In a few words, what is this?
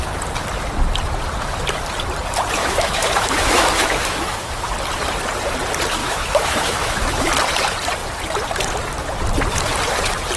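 paintbrush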